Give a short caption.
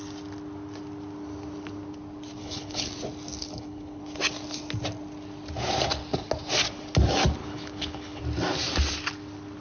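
Plastic tubs with snap-on lids and carry handles being handled on a table: lifted, tilted, touched and set down, giving irregular scrapes and rustles with a few sharp knocks. A faint steady hum runs underneath.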